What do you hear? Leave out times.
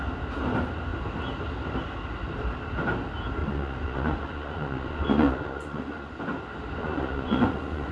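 Ome Line electric train running, heard from inside at the front.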